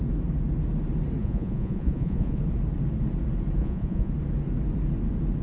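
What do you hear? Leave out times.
Steady low rumble inside the cabin of an Airbus A319 as it taxis, its wing-mounted jet engines running.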